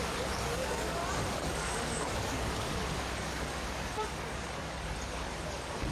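A car driving up the street and slowing to a stop, over steady street noise.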